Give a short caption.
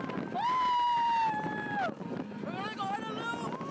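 Rider on an amusement park ride screaming and laughing.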